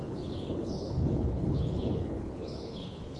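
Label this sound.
songbird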